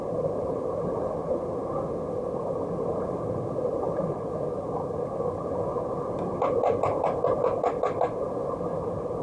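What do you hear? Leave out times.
Underwater pool sound picked up by a submerged camera during underwater hockey play.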